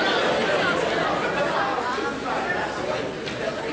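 Indistinct chatter of several voices talking at once in a large hall, with no clear words.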